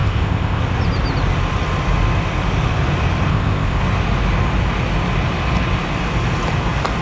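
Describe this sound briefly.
Steady outdoor rumble and hiss, heaviest in the low end.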